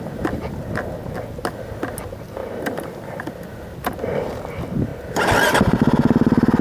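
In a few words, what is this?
dirt bike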